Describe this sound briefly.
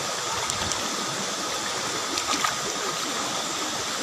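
Shallow water rushing steadily over a flat rock cascade, with a few small splashes here and there.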